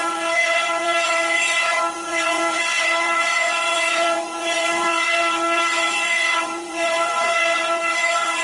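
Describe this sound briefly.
Multi-spindle CNC wood carving machine running, its spindles whining at one steady pitch as the cutters carve the wooden blanks.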